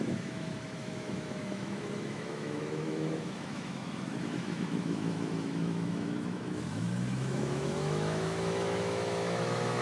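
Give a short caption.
Wind buffeting a phone microphone taped to a riding SYM Symply 50cc four-stroke moped.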